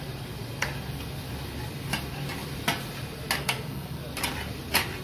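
Two metal spatulas clacking and scraping on a large round tawa griddle as chicken taka tak is chopped and tossed in sizzling oil. There are about eight sharp, uneven strikes, over a steady low hum.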